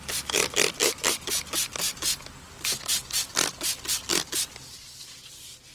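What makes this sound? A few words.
spray bottle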